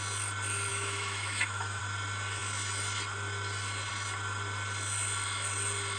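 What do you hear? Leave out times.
Hand lens edger's motor running with a steady hum while a plastic bifocal lens is pressed against its spinning grinding wheel, giving a rasping grind that swells and eases as the lens is worked on and off the wheel, with a few short sharp ticks. The lens edge is being ground down to fit a metal full-rim frame.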